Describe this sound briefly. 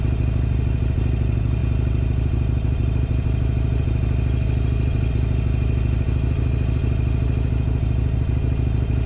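Harley-Davidson Iron 883's air-cooled V-twin running steadily at idle, heard close up from the rider's seat.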